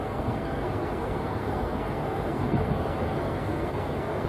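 Electric freight train running on the tracks: a steady low rumble without horn or other distinct events.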